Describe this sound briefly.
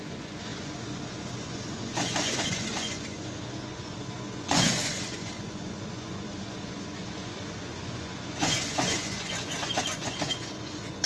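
Industrial single-needle lockstitch sewing machine stitching fabric in several short runs, with its motor humming steadily between them. A few sharp clicks and clatters are mixed in.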